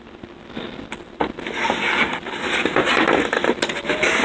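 A picture-book page being turned by hand: paper rustling and crinkling with a few sharp clicks and taps, starting about a second in and loudest near the middle.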